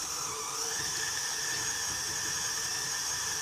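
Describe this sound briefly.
Electric tilt-head stand mixer starting up and running with a steady motor whine as it mixes chocolate chunks into cookie dough.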